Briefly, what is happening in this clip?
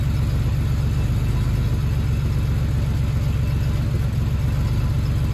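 1977 Porsche 930 Turbo's air-cooled, turbocharged 3.0-litre flat-six idling steadily as it warms up after a cold start, heard from behind the car at the exhaust.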